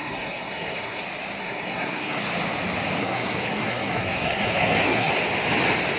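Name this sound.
ocean waves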